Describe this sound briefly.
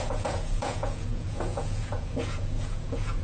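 Wooden spatula stirring and scraping thick custard around a pan, in repeated scraping strokes that come in spells, over a steady low hum. The custard is being stirred continuously as it cooks and thickens.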